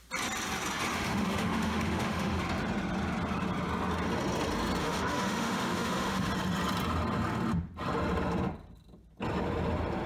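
Power drill boring through the wooden top plate of a wall, running steadily in several long stretches with brief stops, to make a pass-through hole for wiring.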